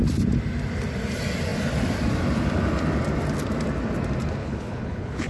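Adhesive backing paper being peeled off a foam speaker insulator ring, a steady crackling hiss with paper rustling that eases near the end.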